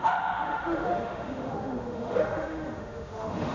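A small dog barking several times during an agility run, with voices alongside.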